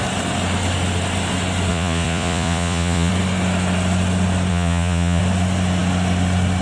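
Kubota DC70 combine harvester's diesel engine and machinery running steadily as it cuts rice, an even hum that grows a little louder as the machine draws closer.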